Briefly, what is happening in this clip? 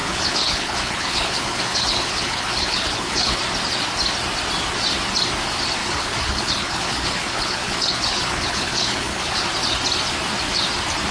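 Steady open-air background noise with small birds chirping over and over.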